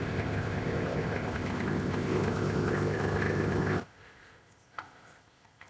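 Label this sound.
tractor engine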